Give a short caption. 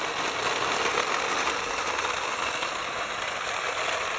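Plastic toy articulated buses rolling over a rough concrete path, a continuous loud grinding rattle of plastic wheels and mechanism.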